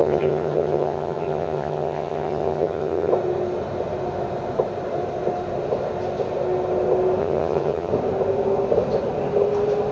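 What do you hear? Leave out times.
Inside a Nottingham Express Transit tram under way: a steady electric whine over running noise, with frequent light clicks and rattles.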